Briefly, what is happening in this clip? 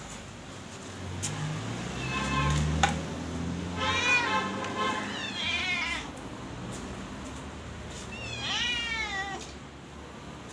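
Kittens meowing repeatedly: about seven short meows that rise and fall in pitch, some in quick pairs.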